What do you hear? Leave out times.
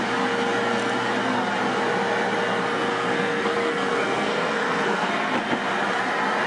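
A Bissell MultiCyclonic Pet upright/canister vacuum cleaner running steadily.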